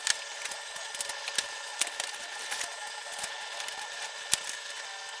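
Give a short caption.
Ford Escape A/C refrigerant line fittings being pushed back into the condenser by hand.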